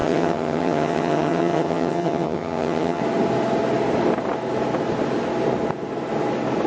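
Passenger shuttle boat's engines running steadily under way, a constant drone with a faint steady whine, over the rush of water along the hull.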